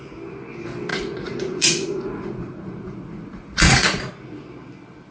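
Hands handling a plastic glue bottle and small tools on a cutting mat: a light rustle, a few small clicks, a sharp click about one and a half seconds in, and a louder sharp knock about three and a half seconds in.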